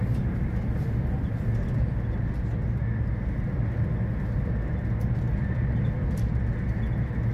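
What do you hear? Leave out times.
Steady running noise inside a Renfe Alvia train's passenger coach travelling at speed: a low, even rumble of the wheels on the rails with a faint high whine above it.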